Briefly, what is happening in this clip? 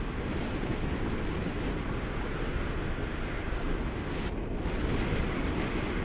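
Steady rumble of wind buffeting an action camera's microphone in the airflow of a paraglider in flight. It is loud, with the weight of the noise low down.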